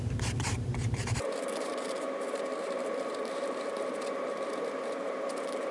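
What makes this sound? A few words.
pencil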